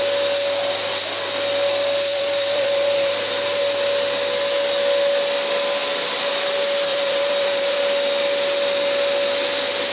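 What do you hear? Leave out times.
Electric ULV cold fogger's blower motor running steadily with a constant whine over a rushing hiss.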